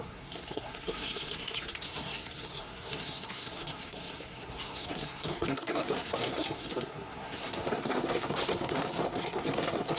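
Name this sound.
sink tap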